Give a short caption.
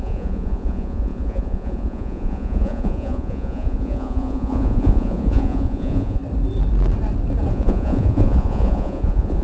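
Running noise of a JR West 103 series electric train heard inside its cab.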